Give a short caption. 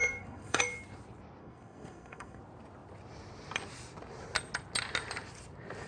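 Metal tripod being unfolded and set up.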